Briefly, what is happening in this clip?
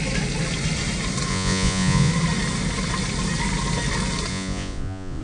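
Egg-steaming cabinet running.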